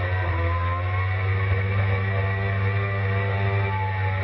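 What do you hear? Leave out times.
Suzuki GSX-R600's inline-four engine running hard on track, its pitch sliding up and down as the rider works the throttle through a corner and onto a straight.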